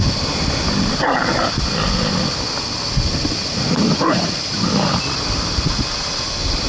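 Arctic wolves giving a few short, distant calls, one about a second in and a couple more around three and a half to four and a half seconds in, during a dominance bout in which the dominant male holds a younger male pinned to the ground.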